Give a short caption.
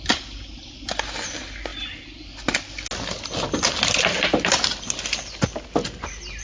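A long-handled hand tool striking and scraping soil among dry leaves and twigs in irregular strokes.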